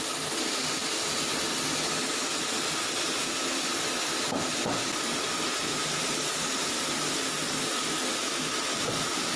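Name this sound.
sizzling food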